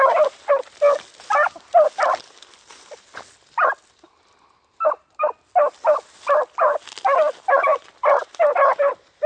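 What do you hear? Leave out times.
A brace of young beagle hounds giving tongue while running a rabbit.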